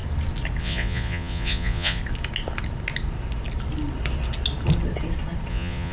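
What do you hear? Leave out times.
A child chewing thin strands of sour-apple candy grass, faint with scattered small wet mouth clicks.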